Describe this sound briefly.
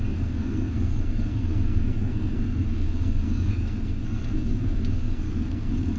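Boat's outboard motor running at idle, a steady low rumble that does not change.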